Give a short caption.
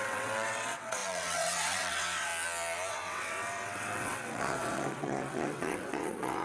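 Auto-rickshaw engine revving, its pitch rising and falling again and again.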